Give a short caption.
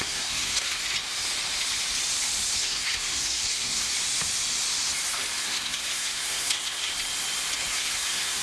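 Scrapyard material handler working on a scrap railcar: a steady hissing machine noise with scattered metal clanks.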